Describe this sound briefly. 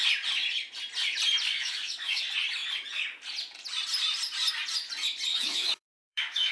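A dense chorus of many birds chirping and calling all together.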